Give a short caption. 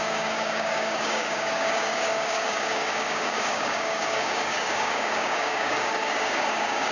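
Diesel cog railway locomotive's engine running steadily as it pushes a passenger coach slowly past, a constant loud drone with a steady hum.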